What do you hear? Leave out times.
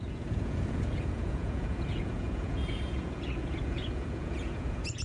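Pet budgerigars chirping and chattering in short high calls over a steady low rumble of street traffic.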